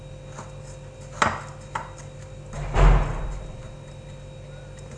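Light kitchen clatter from bowls and utensils being handled during food prep: a sharp tap about one and a half seconds in, a smaller tap half a second later, and a longer, duller knock about three seconds in.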